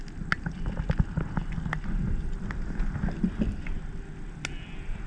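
Scattered light clicks and taps of a spinning rod and reel being worked as a small fish is reeled in and swung up to a kayak, over a faint low rumble.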